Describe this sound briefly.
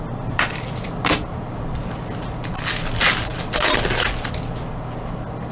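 Foil trading-card pack wrappers crinkling and tearing as the packs are handled and opened by hand.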